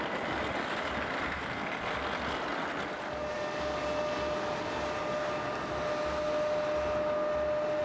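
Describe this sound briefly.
City street traffic noise, a steady rumble and hiss of passing vehicles.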